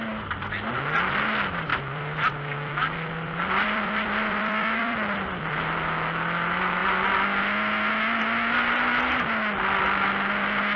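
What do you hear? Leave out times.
Renault Clio III RS rally car's 2.0-litre four-cylinder engine heard from inside the cabin, revving hard and falling in pitch at each of several gear changes and lifts.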